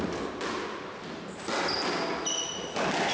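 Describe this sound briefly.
Squash rally.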